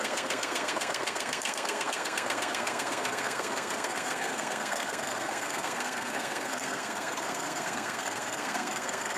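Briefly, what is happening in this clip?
An engine running with a rapid, even beat, with voices in the background.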